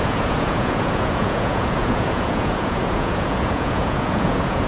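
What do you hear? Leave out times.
Steady rushing of flowing water.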